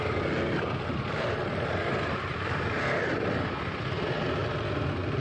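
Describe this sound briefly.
KTM 250 Adventure's single-cylinder engine running as the motorcycle rides a muddy off-road trail, heard from on the bike.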